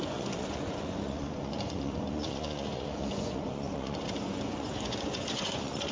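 Steady low rumble of a bicycle being ridden, tyre and wind noise on the microphone, with short runs of fast ticking about a third of the way in and again near the end.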